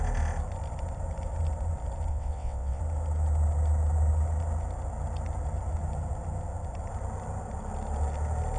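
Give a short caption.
A car driving, picked up by a camera mounted on its hood.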